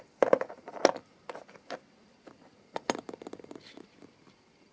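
Small metal pin badges being handled: sharp clicks and light scrapes in two clusters, one just after the start and another about three seconds in.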